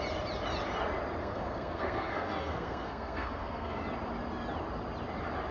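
Steady rumbling background noise, with short high bird chirps scattered through it: a few close together near the start and single ones later.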